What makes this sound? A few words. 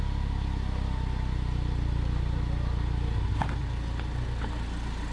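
car engine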